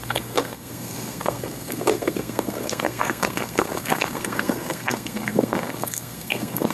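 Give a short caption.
Close-miked eating of curry and rice: a wooden spoon scraping and tapping in a ceramic bowl, with chewing, biting and occasional crunching.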